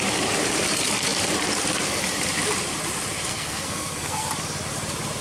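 Small motorbike engine idling: a steady, fast, low putter.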